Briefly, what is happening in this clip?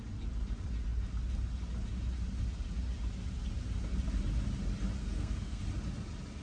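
Car driving on a mud- and water-covered road, heard from inside the cabin.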